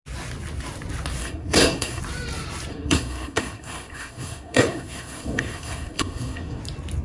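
Ball of pita bread dough being kneaded by hand and slapped down onto a silicone pastry mat on the counter: five sharp slaps, the loudest about two seconds in.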